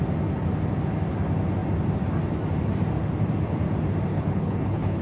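Steady low hum and hiss of a running vehicle, heard from inside, with a few faint, brief swishes of paracord being drawn through a woven bracelet about halfway through.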